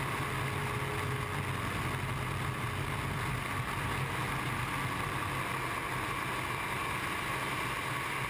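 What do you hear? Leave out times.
Turbine Thrush crop-spraying plane's Walter turboprop and propeller humming in flight, heard together with the rush of airflow over the wing-mounted microphone.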